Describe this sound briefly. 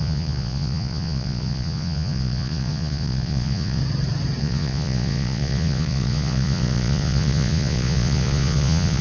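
Steady outdoor background noise: a low rumble with a steady high-pitched hum above it, and no distinct events.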